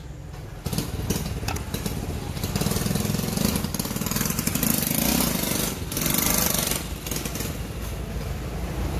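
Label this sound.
engine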